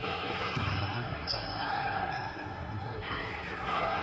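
Volleyball rally in a large gym: the ball struck with a thud or two, among indistinct players' and spectators' voices, all echoing in the hall.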